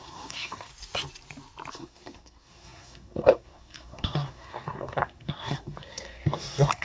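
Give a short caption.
Bubble tea being slurped up through wide straws, with tapioca pearls and konjac jelly sucked up and chewed, close to the microphone. Scattered sharp clicks and knocks throughout.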